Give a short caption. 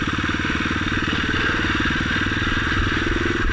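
KTM 250 EXC-F four-stroke single-cylinder enduro bike running along a rough trail.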